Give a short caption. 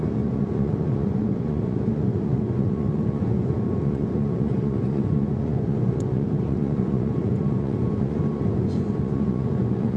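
Steady drone of engine and airflow noise inside the cabin of a Boeing 787-8 on approach with flaps extended, heard from a window seat behind the wing. The sound is mostly a low rumble, with faint steady tones running through it.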